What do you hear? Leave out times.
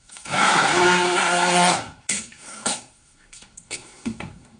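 Electric immersion hand blender run in short bursts, mashing raw chicken breast in an enamel pot.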